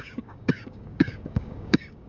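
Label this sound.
basketball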